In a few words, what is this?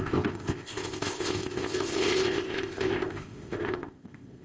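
sticker sheet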